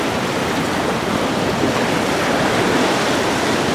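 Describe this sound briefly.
Rough sea surf.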